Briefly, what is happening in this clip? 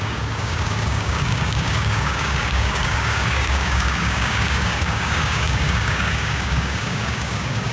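Model railway trains running on the layout: the steady low hum of the locomotive motors with a rattling of wheels on the rails.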